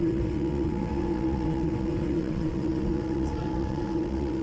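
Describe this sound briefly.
Boeing 787-8 cabin noise during a slow taxi to the gate: a steady hum with one constant tone over a low rumble from the engines running at idle.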